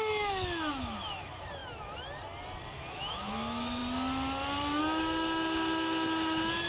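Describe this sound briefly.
Syncro RC model plane's motor whining as it is throttled while held in hand.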